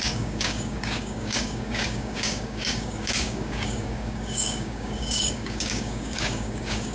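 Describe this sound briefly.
Hand pepper grinder being twisted to grind black pepper.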